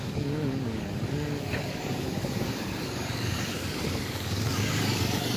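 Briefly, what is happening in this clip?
Road traffic going by.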